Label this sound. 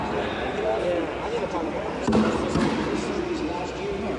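cornhole bags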